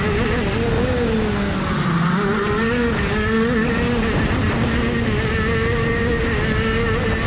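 Racing go-kart's two-stroke engine running hard, heard from on board. Its pitch sags around one and a half seconds in, then climbs back and holds steady and high.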